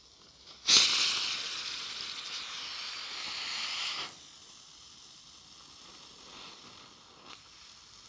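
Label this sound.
firework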